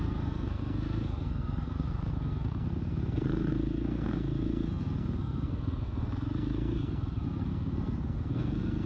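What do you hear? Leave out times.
Four-stroke single-cylinder engine of a KTM XC-F dirt bike running continuously on a trail ride.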